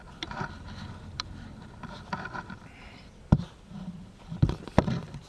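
Close handling noise: low rustling of clothing and movement, broken by three sharp knocks in the second half.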